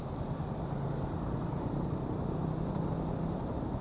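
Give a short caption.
Honda Win 100 motorcycle being ridden, its small single-cylinder four-stroke engine running under steady wind and road noise.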